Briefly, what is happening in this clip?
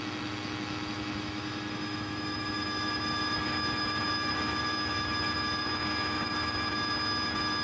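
Piper Cherokee's engine and propeller droning steadily at a constant pitch, heard inside the cockpit on final approach.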